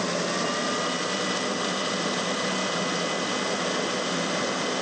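Electric food processor running steadily as it roughly grinds a cup of quick oats: an even whir with a thin, steady motor whine over it.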